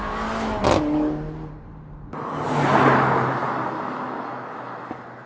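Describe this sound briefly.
Mercedes-AMG CLA 45 Shooting Brake's turbocharged four-cylinder engine accelerating past: the engine note climbs.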